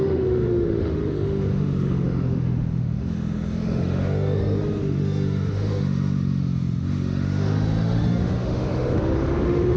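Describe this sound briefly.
Pit bike engine under hard throttle on a lap of a track. Its pitch climbs as the rider accelerates out of each corner.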